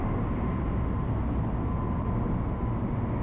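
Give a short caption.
Steady running noise of a JR local train heard from inside the carriage: a low rumble of wheels on rails with a faint steady whine.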